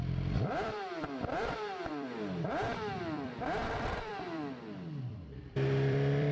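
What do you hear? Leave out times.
BMW S1000RR's 999 cc inline-four with an Akrapovič exhaust, revved several times at a standstill, the pitch sweeping up and down.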